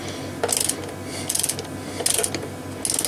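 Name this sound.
ratchet wrench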